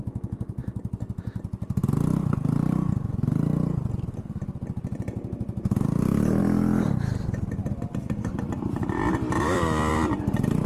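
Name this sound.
scooter exhaust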